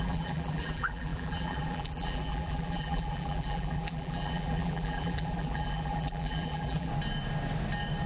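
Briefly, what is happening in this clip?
Loaded freight cars rolling past close by, a dense rattling and clanking of wheels and couplers on the rails.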